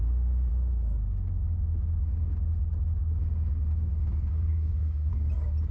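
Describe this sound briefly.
A car's engine and road noise heard from inside the moving car.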